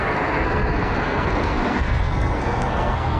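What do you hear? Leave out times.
A small white van driving past close by.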